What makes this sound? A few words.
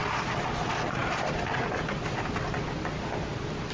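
paper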